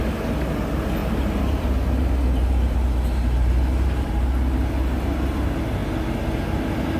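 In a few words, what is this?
excavator engine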